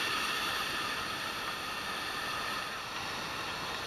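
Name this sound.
ocean surf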